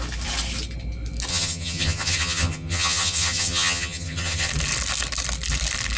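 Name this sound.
plastic bag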